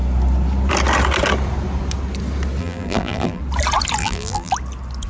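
Water splashing and trickling in a shallow plastic tub as small die-cast toy cars are dipped in and lifted out by hand, with sharp splashes about a second in and again around three to four seconds in, over a low steady hum.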